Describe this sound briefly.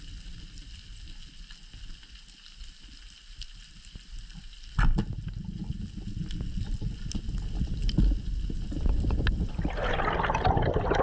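Underwater sound.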